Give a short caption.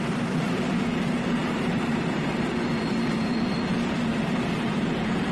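Freight train of tank wagons rolling past on the tracks, with steady wheel-on-rail noise.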